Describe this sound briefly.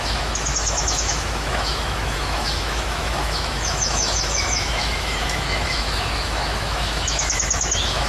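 Birds singing over a steady rush of flowing water.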